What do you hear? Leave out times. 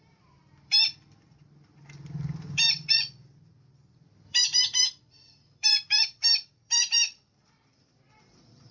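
Betet kelapa parrot (Tanygnathus) lure-call recording.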